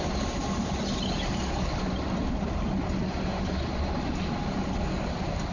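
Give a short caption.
Comeng electric suburban train pulling away from the station, its cars rumbling steadily over the tracks as they run past below.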